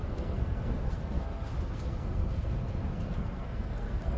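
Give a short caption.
Vehicle driving along a dirt track, a steady low rumble of engine and tyres, with wind buffeting the microphone held out the side window.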